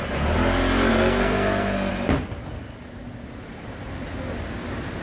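A car engine accelerating for about two seconds, rising in pitch, then a sharp crack. After that a quieter low rumble of engines in slow traffic.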